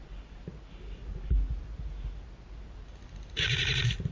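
Airsoft rifle firing a short full-auto burst about two thirds of the way in: rapid, evenly spaced clicks for about half a second. Before it there is a single soft thump.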